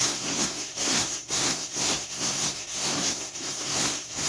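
Thin plastic bin-liner film crinkling and rubbing against a cardboard tube as it is pushed down into a nappy bin refill cassette, in repeated strokes about two a second.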